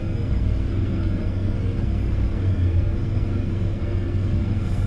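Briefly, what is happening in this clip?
Steady low rumble inside the cabin of a 2013 Toyota Camry 2.5 G, from its 2.5-litre four-cylinder engine idling.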